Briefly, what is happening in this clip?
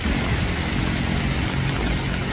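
Steady rain falling in an even hiss.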